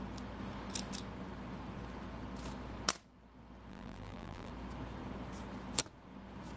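Two sharp clicks about three seconds apart, with a few fainter ticks before them, over a steady low hum and hiss. The background dips for a moment after each click.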